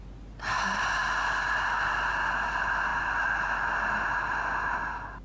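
A woman's long, steady exhalation pushed out through the lips as an 'fff' sound, starting about half a second in and lasting about five seconds before fading out. It is the slow, controlled out-breath of a diaphragm-strengthening breathing exercise.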